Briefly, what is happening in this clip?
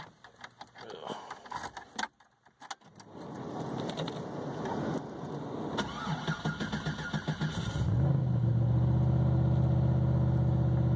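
Car engine on Megasquirt engine management being cold-started at 35 degrees. After a few clicks.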